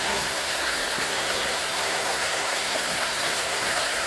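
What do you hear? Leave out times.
Mountain stream running steadily over a small rocky cascade into a pool: an even rush of water with no change in level.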